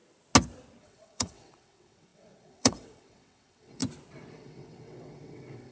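Four sharp clicks as a finger taps the buttons of the Dacia MediaNav dashboard touchscreen, then a faint low hum after the last tap.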